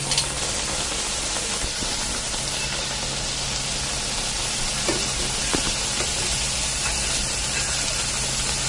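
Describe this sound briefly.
Batter-coated pumpkin-flower pakoras frying in hot oil: a steady sizzle with a few sharp clicks now and then.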